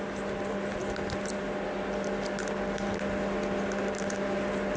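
Small screwdriver turning the terminal screw of a Neutrik Speakon connector insert to clamp a speaker wire: a few faint, scattered clicks and scrapes over a steady low hum.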